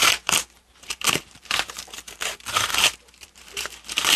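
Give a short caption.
Packing tape and wrapping being torn off a parcel by hand in a series of short, irregular rips, with brief pauses between bursts.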